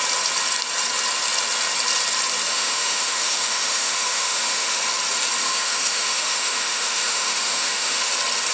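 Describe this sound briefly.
1968 Kenmore top-loading washing machine filling: a steady hiss of water running into the tub, with a steady hum under it.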